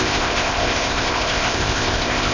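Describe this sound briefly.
DC-3's radial piston engine being started.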